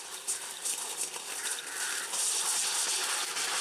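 A pair of racing bulls galloping past with their wooden sledge dragging over dry dirt: a rushing, rumbling noise that grows steadily louder.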